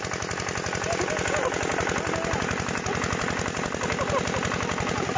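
Kirloskar-type 5 HP single-cylinder diesel engine running steadily under load with a rapid, even chug of exhaust beats as it drives a centrifugal water pump. Water sprays and splashes down around it.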